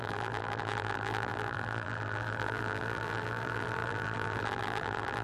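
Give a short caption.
Kawasaki ZX-6R's inline-four engine running hard at high revs under sustained throttle.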